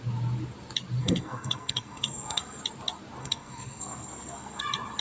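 Typing on a smartphone's touchscreen keyboard: faint, irregular clicks, a few a second, as letters are tapped in.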